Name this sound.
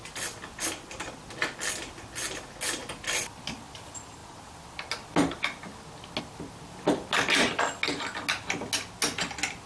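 drill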